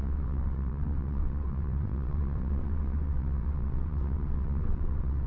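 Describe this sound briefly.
A car driving at a steady speed: an even rumble of road and engine noise that does not change.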